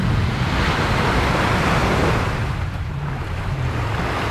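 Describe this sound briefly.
Sea waves washing onto the beach.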